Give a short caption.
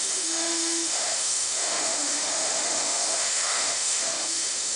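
Oxy-fuel brazing torch flame hissing steadily while it heats a steel bicycle frame joint for brazing.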